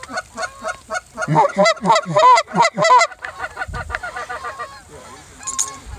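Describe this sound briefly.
Canada goose calling.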